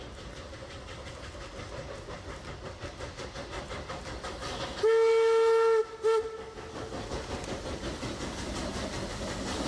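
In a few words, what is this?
steam locomotive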